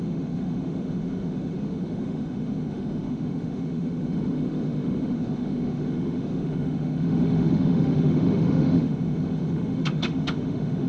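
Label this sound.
aircraft engine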